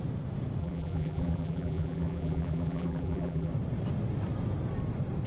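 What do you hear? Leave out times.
Steady cabin noise of a Boeing 777-300ER at cruise: a loud, even, low rumble of engine and airflow noise, with a few faint clicks.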